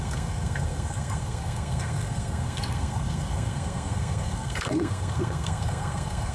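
A single water splash about four and a half seconds in, over a steady low rumble.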